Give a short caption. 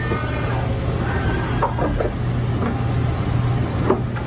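Enshu 650VX CNC vertical mill running.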